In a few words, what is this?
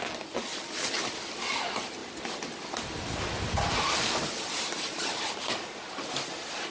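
plastic wrap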